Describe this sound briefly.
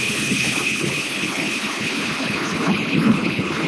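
Vehicles running on a wet, flooded road, with a steady hiss and a couple of faint knocks.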